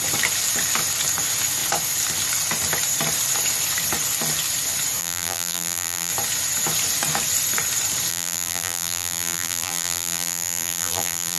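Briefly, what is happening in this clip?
Carrot chunks frying in hot oil in a non-stick pan, a steady sizzle with frequent small pops, while a wooden spatula stirs them against the pan.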